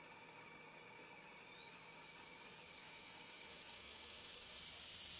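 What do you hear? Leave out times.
Stainless stovetop whistling kettle on an electric burner coming to the boil: a faint hiss.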